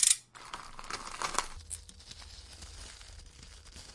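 Grey plastic postal mailer bag being ripped open and crinkled: a sharp, loud tear just after the start, then rustling and crumpling plastic as the bag is pulled open.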